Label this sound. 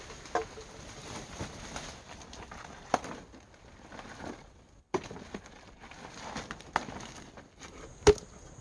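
leaf litter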